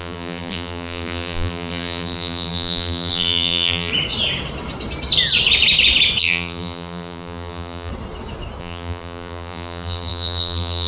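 A songbird singing rapid trilled phrases that step up in pitch and end in a falling sweep, loudest from about three to six seconds in, with a shorter trilled phrase near the end.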